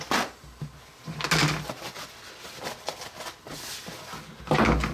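Hard plastic parts of a microwave Rice Krispies Treats maker being handled and set down on a tabletop: a few sudden knocks and clatters, the loudest about four and a half seconds in.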